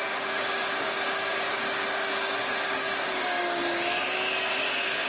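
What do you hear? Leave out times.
Table saw running at speed and cutting a pine board.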